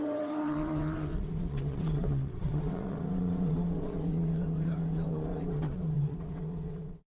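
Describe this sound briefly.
Ford Ranger rally-raid car's engine revving hard.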